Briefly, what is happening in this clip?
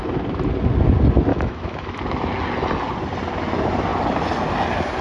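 A VH-3 Sea King presidential helicopter.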